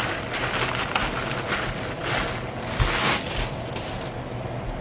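Packaging rustling and crinkling as it is handled and an item is pulled out, in irregular bursts for about three seconds before it quiets down.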